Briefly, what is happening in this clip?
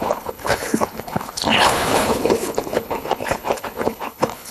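A person eating instant ramyun noodles close to the microphone.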